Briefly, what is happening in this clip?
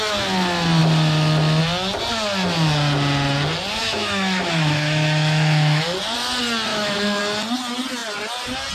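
A few knocks.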